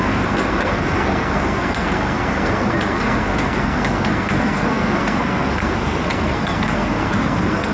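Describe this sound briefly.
Railway platform ambience.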